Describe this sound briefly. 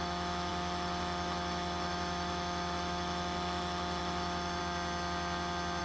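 Motor of a small aircraft heard through its own onboard camera, running steadily at a constant pitch.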